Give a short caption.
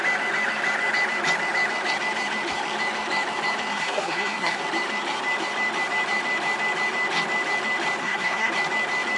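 High-speed 3D printer running a print.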